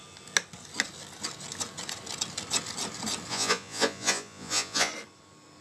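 Metal spoon stirring thick, just-cooked custard in a metal pan, scraping and clinking against the pan in an uneven run of clicks, about two a second, that stops about five seconds in.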